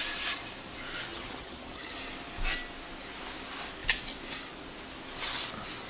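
Whole raw quail being laid into a hot cast-iron skillet of melted butter and rosemary, with a few short hisses from the butter and soft handling sounds of the meat.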